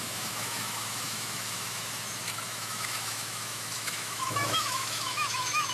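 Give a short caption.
Concrete pump truck placing a slab: steady rushing, splattering noise of wet concrete gushing from the boom's end hose, over the low steady hum of the pump's engine.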